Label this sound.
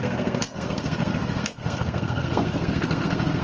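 hammer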